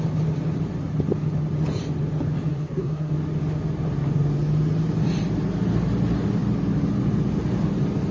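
Car engine running steadily while driving, heard from inside the cabin as a low, even hum, with two brief knocks from the car going over bumps.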